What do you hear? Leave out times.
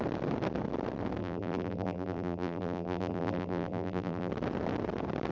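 Wind buffeting a phone's microphone in a steady rumble, with fabric rustle and small handling knocks scattered through it.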